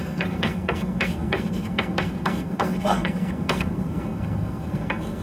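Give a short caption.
Chalk writing on a chalkboard.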